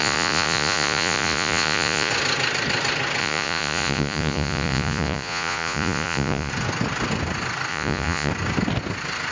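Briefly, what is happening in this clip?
Landini Vision 105 tractor engine running.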